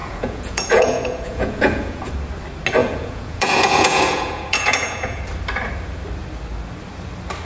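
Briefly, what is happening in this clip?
Wood lathe running, with a hand gouge cutting a spinning wooden disc.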